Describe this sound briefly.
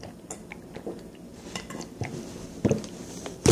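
Handling noise on a phone's microphone: scattered rustles, scrapes and crackles as the phone is moved about.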